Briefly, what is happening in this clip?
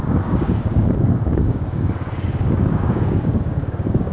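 Motor vehicle travelling along a road, heard from on board: a steady engine and road rumble, with wind noise on the microphone.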